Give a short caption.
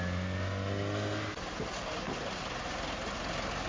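A car engine accelerating, its pitch rising steadily.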